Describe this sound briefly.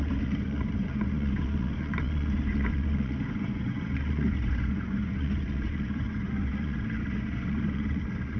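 Motorboat running steadily.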